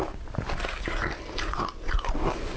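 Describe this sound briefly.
Close-miked crunching and chewing of mouthfuls of shaved ice dusted with matcha, a dense, unbroken run of crisp crunches.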